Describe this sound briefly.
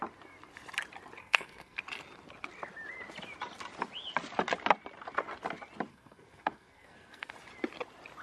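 Goats moving about on a wooden pallet platform.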